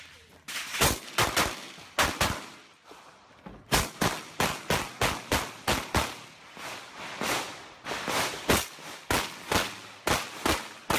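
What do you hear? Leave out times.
Pistol shots in a USPSA stage run.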